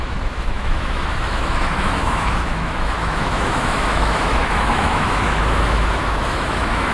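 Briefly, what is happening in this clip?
City road traffic: several cars pass one after another, their tyre and engine noise swelling and fading, over a steady low rumble.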